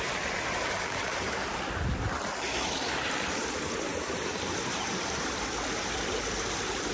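A river stream running steadily: an even, unbroken rush of flowing water.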